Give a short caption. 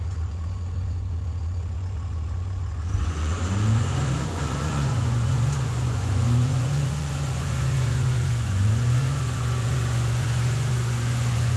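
Pickup truck engine revving up and down over and over while its wheels spin in deep mud, with a hiss of flying mud.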